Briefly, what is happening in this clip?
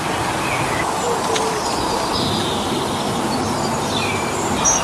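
Songbirds chirping and singing in short phrases over steady background noise.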